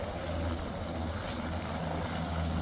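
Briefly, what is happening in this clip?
A helicopter's rotor and turbine engine running loud and steady on the pad at close range.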